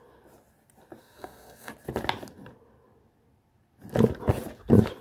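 Cellophane wrap on a perfume box crinkling as the box is handled and turned in the hand, in irregular bursts of rustling, the loudest near the end.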